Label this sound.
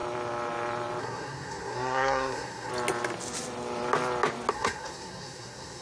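vehicle engine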